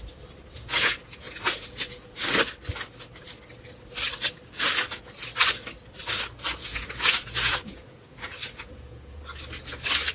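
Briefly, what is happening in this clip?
Strip of kraft paper crinkling and rustling in the hands as it is wound around a copper wire coil, in faint, irregular crackles, over a faint steady hum.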